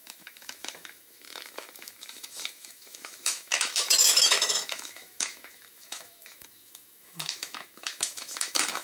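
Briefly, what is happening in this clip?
Thin plastic food pouch crinkling and rustling as hands handle it and pull its top open, in several irregular bursts with quiet gaps between.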